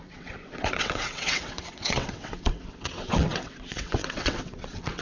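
Packaging of a bag of apples crinkling and rustling as it is handled, in several separate crinkles and sharp clicks.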